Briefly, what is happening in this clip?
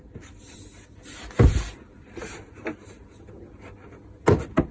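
Hard plastic housing and top cover of a Makita VC2512L vacuum cleaner knocking, rubbing and clicking as they are pressed and worked together to seat the cover's tabs in their guides. Sharp single clicks come at irregular intervals.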